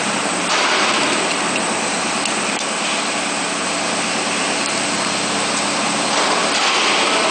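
Steady hum of running shop machinery, broken by a sudden loud burst of noise about half a second in and again about six and a half seconds in, each fading out over about a second.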